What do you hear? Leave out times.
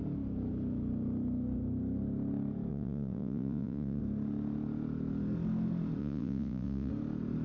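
ATV engine running loudly under way, its pitch rising and falling as the throttle opens and closes.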